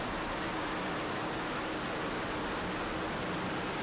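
Falcon 9 first stage's nine Merlin engines at liftoff: a steady, loud rush of rocket exhaust noise.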